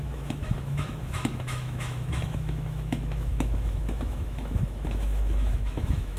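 Footsteps going down stone stairs: crisp, evenly paced steps at about two to three a second.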